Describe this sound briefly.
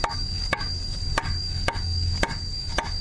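Steady high-pitched drone of insects.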